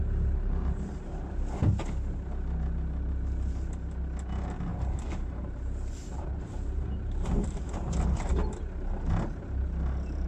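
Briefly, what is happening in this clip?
Land Rover Defender Td5's five-cylinder turbodiesel engine running at low speed while the vehicle crawls over a rough off-road track. Scattered knocks and rattles come from the body and suspension.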